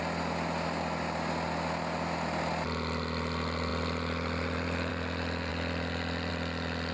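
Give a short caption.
A heavy off-road trial truck's diesel engine running continuously at low, varying revs as the truck crawls through deep ruts, its pitch slowly rising and falling.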